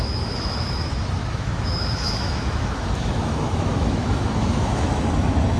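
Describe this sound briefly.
City street traffic: a steady rumble of passing road vehicles.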